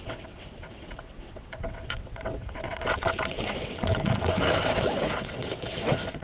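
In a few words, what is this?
wind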